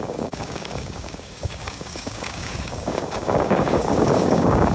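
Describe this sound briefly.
Wind buffeting the microphone and the scraping hiss of edges sliding over packed snow during a run down a ski slope. It comes in loud surges several times.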